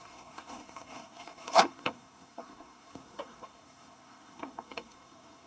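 Fillet knife scraping between fish skin and a plastic table as a fillet is skinned, with one sharp tap a little before two seconds in and a few lighter clicks later. A faint steady buzz runs underneath.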